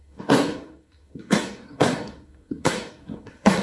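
Black+Decker air fryer's plastic basket drawer being tugged and knocking against its stop in a series of sharp clunks, about five loud ones with smaller knocks between, while tape still holds it shut.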